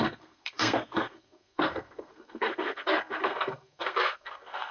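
Small yellow latex modelling balloon squeaking and rubbing under the fingers as it is squeezed and worked in the hands, in irregular short bursts, the loudest about a second in.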